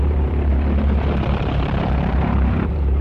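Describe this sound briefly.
Early-1930s touring-car engines running fast in a chase, a steady low drone.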